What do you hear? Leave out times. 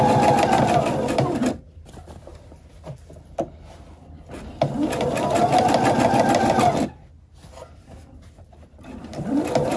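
Computerized sewing machine stitching in stop-and-go runs.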